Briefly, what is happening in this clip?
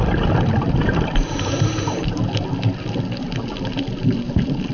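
Scuba regulator breathing.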